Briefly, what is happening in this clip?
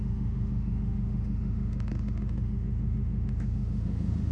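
Subaru Forester's swapped-in turbocharged flat-four engine idling steadily just after startup, through a Tomei Expreme Ti titanium exhaust.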